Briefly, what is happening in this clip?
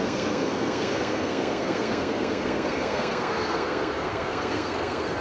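Jet airliner engines on the runway, from a Southwest Boeing 737 touching down and a Delta jet on its takeoff roll.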